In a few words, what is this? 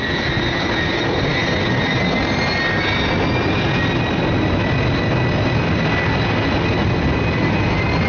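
jet engine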